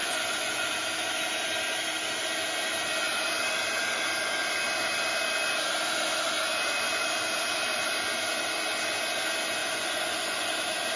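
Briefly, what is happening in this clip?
Handheld craft heat gun running continuously: a steady blowing hiss with a constant whine from its fan, drying wet collage medium on paper.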